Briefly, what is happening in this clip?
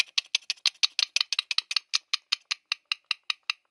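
Rose-ringed (Indian ringneck) parakeet imitating laughter on command.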